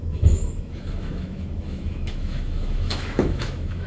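A sharp thump about half a second in, then a few light knocks and creaks, as a person standing on a patient's lower back on a padded treatment table shifts her weight. A low steady hum runs underneath.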